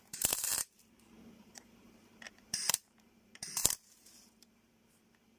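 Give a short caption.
Welding torch striking brief arcs on a rusted-through scooter exhaust pipe to patch its holes.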